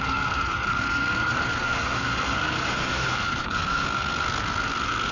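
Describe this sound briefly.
Motorcycle riding at a steady cruising speed: the engine runs under a constant high whine, with wind noise over the microphone.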